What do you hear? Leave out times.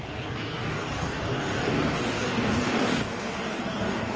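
Jet airliner engines passing low overhead on approach, a steady loud rush of jet noise with a wavering, sweeping tone as the aircraft goes by. The sound jumps abruptly in level several times where the recording is cut.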